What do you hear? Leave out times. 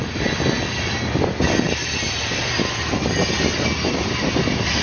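Loaded or empty CSX coal hopper cars rolling past, a steady loud rumble and clatter of steel wheels over the rails, with wheel squeal in the high range.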